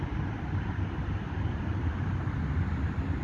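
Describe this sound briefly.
LOWA ET54 tram train rolling away along the track, its running noise fading into a steady low rumble of wind on the microphone and road traffic.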